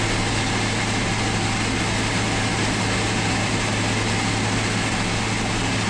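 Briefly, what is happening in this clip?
Steady cabin noise inside a Boeing 777-300ER taxiing out for takeoff: a constant low hum under an even hiss of the cabin air supply.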